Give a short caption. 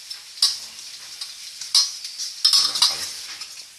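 Metal spoon scraping and clinking against a stainless steel bowl while stirring melting chocolate. The strokes come in runs of quick scrapes.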